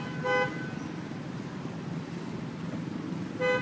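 A vehicle horn gives short, flat-pitched toots: two in quick succession in the first second and another near the end. Under them runs a steady low background noise.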